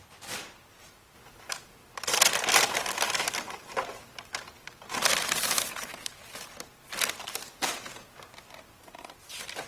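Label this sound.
paper bag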